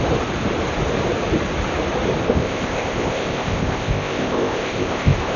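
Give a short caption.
Steady wind buffeting the microphone over choppy water, with a constant rush of water underneath.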